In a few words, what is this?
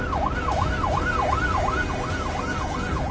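siren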